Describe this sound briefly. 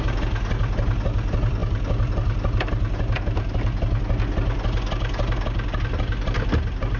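UTB tractor's diesel engine running steadily, with an even low rumble.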